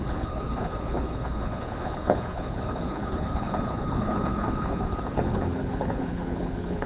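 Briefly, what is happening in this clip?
Vehicle driving over a rough unpaved road: a steady low rumble of tyres with rattling and about three sharp knocks from bumps.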